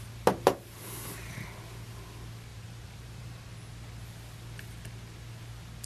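Two quick knocks, about a fifth of a second apart, as small metal motors are handled and set down on a tabletop, followed by a soft handling rustle. A steady low hum runs underneath.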